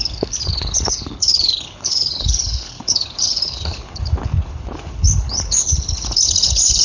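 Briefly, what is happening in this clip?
Little swifts calling.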